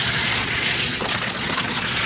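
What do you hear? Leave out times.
Two 1:64 die-cast cars, a Hot Wheels Bone Shaker and a T-Bird Stocker, rolling fast down a plastic gravity race track.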